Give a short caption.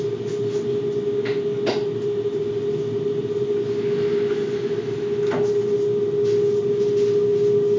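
A steady, even hum holding one pitch over a low rumble, with a few faint clicks.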